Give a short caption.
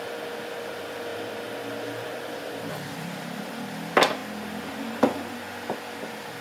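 A mallet knocking glued wooden frame joints together.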